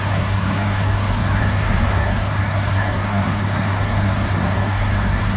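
Steady low mechanical hum of a commercial kitchen's running machinery, a constant drone with an even hiss over it and no distinct knocks or clatter.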